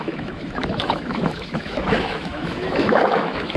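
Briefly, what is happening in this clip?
Kayak paddle dipping and splashing in lake water in uneven strokes.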